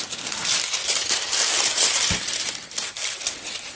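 Clear plastic protective film on a diamond painting canvas crinkling and rustling as hands smooth and flatten it.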